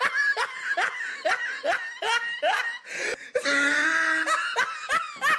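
A person laughing hard: a long run of short 'ha' bursts, about three or four a second, with a longer drawn-out laugh a little past the middle before the quick bursts return.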